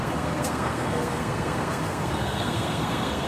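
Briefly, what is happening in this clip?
Steady downtown street traffic noise: the continuous rumble of cars and other vehicles on the road.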